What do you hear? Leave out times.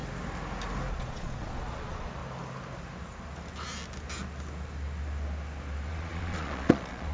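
Scattered sharp clicks and taps of wires, connectors and a plastic motorcycle tail light housing being handled, over a low background rumble of road traffic that swells and fades several times.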